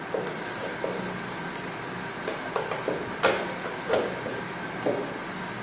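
Scattered plastic clicks and taps from the white flip-top lid of a clear plastic kitchen storage container being opened and closed by hand, the sharpest about three seconds in, over a steady background hiss.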